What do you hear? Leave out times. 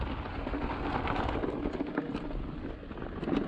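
Mountain bike being ridden along a dirt trail: tyres rolling over dirt and gravel with a steady hum, and frequent small clicks and rattles from the bike, with wind on the microphone.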